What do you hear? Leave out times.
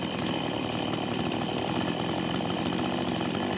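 Gasoline chainsaws running at idle.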